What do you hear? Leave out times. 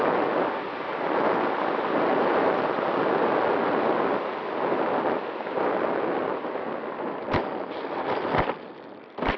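Wind rushing over an RC plane's onboard camera, with a faint steady motor and propeller tone underneath.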